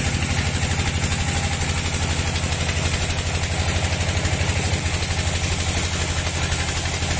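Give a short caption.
Sawmill band saw running through a log: a steady machine drone with a low hum under the hiss of the blade cutting wood.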